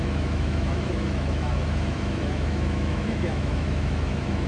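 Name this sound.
ambient noise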